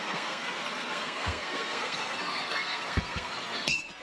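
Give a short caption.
Steady rain on a corrugated metal roof, an even hiss.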